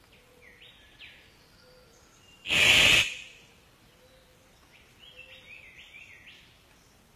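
Male riflebird, a bird of paradise, giving one loud, harsh rasping call about two and a half seconds in, lasting about half a second. Faint short chirps come before and after it.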